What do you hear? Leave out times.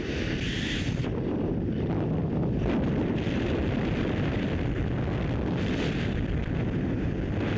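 Freefall wind rushing over a camera microphone during a skydive. It is a loud, unbroken low rush, with higher hissing that swells and fades in stretches.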